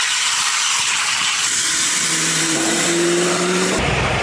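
High-pressure water jetting from a pressure washer spray gun held under the water in a wash bucket, churning the shampoo into foam: a loud, steady rushing hiss. About halfway through, a hum joins in and rises slightly in pitch, and a deep rumble comes in near the end, consistent with the pressure washer's motor and pump running.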